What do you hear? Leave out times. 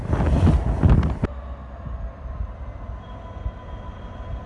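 Diesel locomotives passing through stations, sounding several short horn blasts among the rumble of their engines and wheels.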